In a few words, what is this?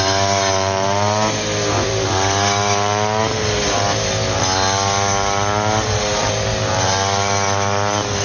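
brush cutter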